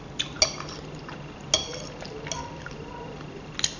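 Metal fork clinking and scraping against a plate as food is picked up: five or so sharp clinks, one ringing briefly.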